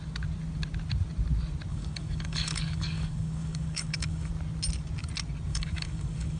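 Scattered small clicks and light rattles of hardware being handled as the Workhorse hose-clamp mount is fitted to a wildland pack strap with knurled nuts, over a steady low hum.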